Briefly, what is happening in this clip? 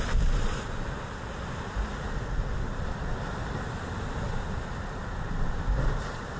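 Ocean surf washing in as a steady noisy hiss.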